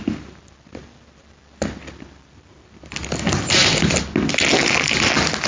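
Plastic wrapping on a smartphone box crinkling and tearing as it is pulled open. It starts about three seconds in, after a few faint handling sounds.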